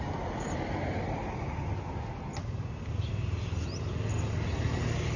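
Steady low rumble of road traffic, with a few faint high chirps over it.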